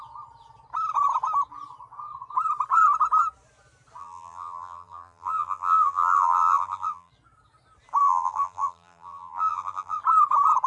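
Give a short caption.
Several zebra doves (perkutut) cooing, with voices of differing pitch.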